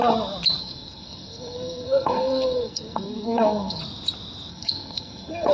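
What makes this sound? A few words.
tennis ball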